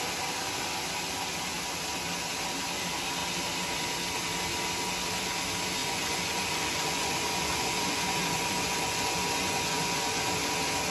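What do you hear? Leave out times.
Homemade band sawmill running with a new blade sawing through a teak log: a steady mechanical whirr with a faint whine.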